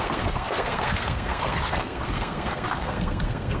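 Continuous splashing of a child swimming hard across a small pool, his arms and kicking feet churning the water in many quick, irregular splashes.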